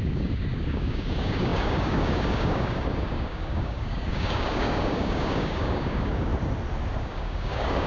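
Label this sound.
ocean waves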